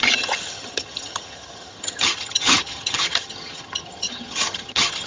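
A steel plate clinking against a metal pot as sliced potatoes are tipped into water, then, after a short pause, a series of crisp cuts as a cabbage is shredded with a knife onto a steel plate.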